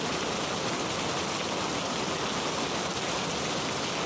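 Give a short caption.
Steady rain falling, an even hiss of many drops with a few slightly louder drop taps here and there.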